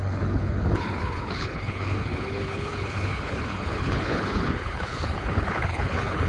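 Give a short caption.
Motor scooter on the move, its engine running as a steady low hum under heavy wind rushing on the microphone.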